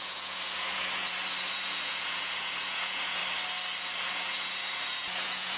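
Angle grinder grinding steel: a steady, unbroken hiss of the disc on metal over a faint even motor hum.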